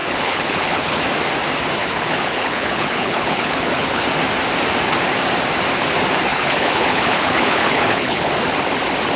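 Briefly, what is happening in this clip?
Rosogolla (chhena balls) boiling hard in sugar syrup in a wide pan, a steady frothing, bubbling hiss.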